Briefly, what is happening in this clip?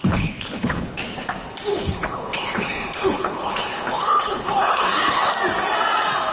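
A table tennis rally: the celluloid ball clicks sharply off the bats and the table in a quick exchange after the serve.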